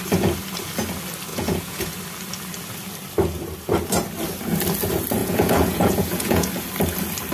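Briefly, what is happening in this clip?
Batter-coated potato cubes deep-frying in hot oil in a pan.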